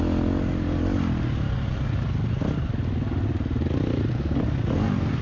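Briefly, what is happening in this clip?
Off-road dirt bike engine running hard and revving up and down again and again with the throttle, with a few sharp knocks and clatter from the bike.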